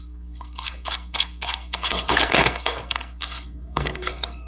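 Tarot cards handled: shuffled and flicked through by hand, giving a run of quick papery snaps and flicks, the loudest about halfway through.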